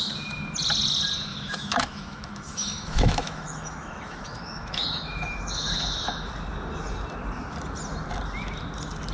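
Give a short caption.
Small songbirds chirping and calling around a backyard.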